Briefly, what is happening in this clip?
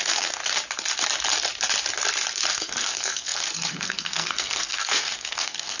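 Metallised plastic wrapper of a Magnum ice cream bar being torn open and crinkled by hand.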